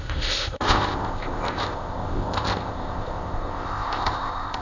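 Car driving on a highway, heard from inside as recorded by a dashcam: steady road and engine rumble that starts abruptly about a second in, with a few sharp knocks.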